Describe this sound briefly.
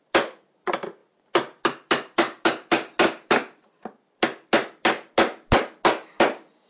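Hammer tapping a glued wooden side rail down into the groove of a beehive bottom board: a few single knocks.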